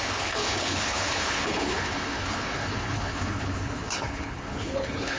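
Water poured into hot mustard oil and spice-fried onions in a steel pot, setting off a hissing sizzle that dies down over a few seconds as it settles to a simmer. A few light clicks come through the sizzle.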